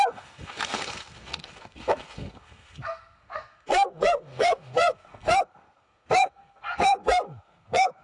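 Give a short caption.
Dog barking at very close range from a camera on its own harness, with bursts of brush rustling against the camera.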